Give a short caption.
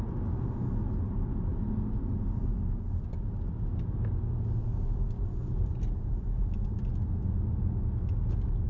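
A car being driven on the road, heard from inside the cabin: a steady low rumble of road and engine noise.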